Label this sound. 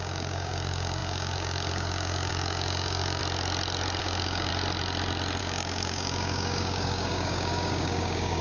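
tractor engine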